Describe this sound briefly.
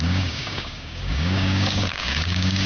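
Jeep Cherokee engine revving over and over.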